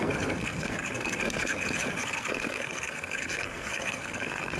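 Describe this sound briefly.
Wind buffeting the microphone of a camera rig hanging from a kite line.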